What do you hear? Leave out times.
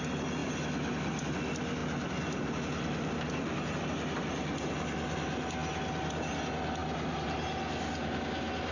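CSX SW1001 switcher's diesel engine running as it slowly pulls a string of tank cars over a street grade crossing, the cars rumbling by with regular sharp clicks.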